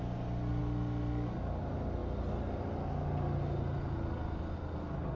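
Hydraulic pump unit running steadily, pushing pressurized fluid into the coax cable to drive its core out through the extraction fitting; its hum changes tone about one and a half seconds in.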